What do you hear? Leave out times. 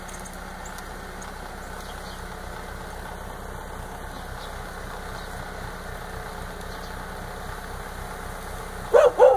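A dog barking in short bursts.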